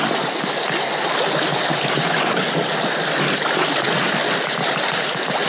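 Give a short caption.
Creek water flowing steadily, with many short sharp clicks scattered through it.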